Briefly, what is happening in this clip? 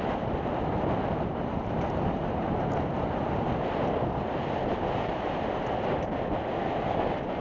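Loud, steady wind buffeting on the camera microphone mixed with the rumble and rattle of a mountain bike rolling fast down a dirt trail.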